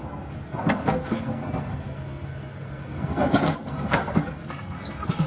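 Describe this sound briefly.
Kobelco excavator at work: its diesel engine runs steadily under a stream of irregular clanks, knocks and scrapes of metal against rock.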